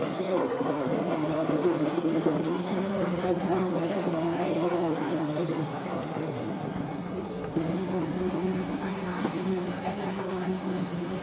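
Steady air-conditioning hum of a parked airliner and its boarding bridge, a low even drone. Faint voices of passengers and crew join in during the last few seconds.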